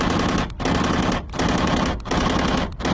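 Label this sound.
door lock actuator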